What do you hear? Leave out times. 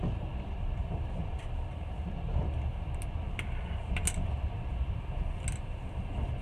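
Long-distance passenger train running along the line: a steady low rumble of the moving carriage.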